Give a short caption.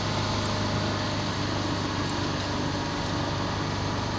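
Small motorcycle or scooter engine running at a steady cruising speed: an even low hum with a higher whine over road and wind noise.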